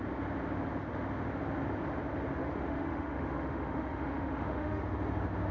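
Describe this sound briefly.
Diesel engines of a waiting passenger train idling at the platform: a steady, unbroken drone of low hum tones under a constant rushing noise.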